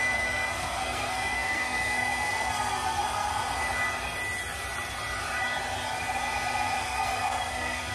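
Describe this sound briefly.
Handheld electric blow dryer running steadily, with a constant high whine over its airflow, which swells and fades slightly as it is moved over wet acrylic paint to blow it across a canvas.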